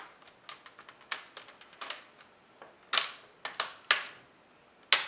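Plastic screen bezel of an ASUS U31JG laptop being pressed back onto the lid, its clips snapping into place: a run of irregular sharp clicks, the loudest a little past two and a half, three and a half and four and a half seconds in.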